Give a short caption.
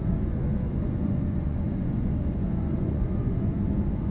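Steady cabin noise of a jet airliner during its descent: a constant, low rumble of engines and airflow heard from inside the passenger cabin.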